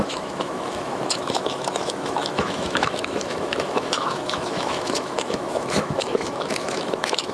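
Close-miked chewing of french fries, a steady stream of wet mouth sounds with many small sharp clicks and smacks.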